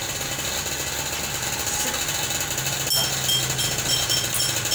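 A steady, low mechanical hum, joined about three seconds in by a fast, even ticking of short high-pitched clicks, about three or four a second.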